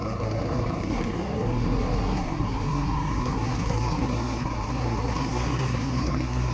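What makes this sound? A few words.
bicycle engine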